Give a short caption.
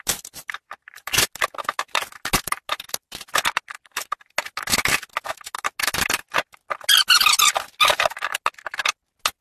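Irregular clicks, knocks and scrapes from a power drill and wooden blocks being handled on a workbench while starter holes are drilled for screws.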